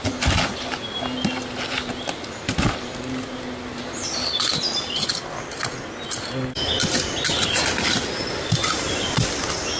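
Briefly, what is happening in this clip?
Dry leaf litter, twigs and loose soil crackling and scraping, with scattered sharp snaps, as earth is cleared by hand from around a bamboo shoot on a steep slope. Birds chirp faintly now and then.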